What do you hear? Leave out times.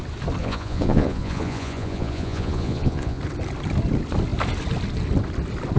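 Wind rushing over the microphone aboard a multi-oared Venetian rowing boat under way.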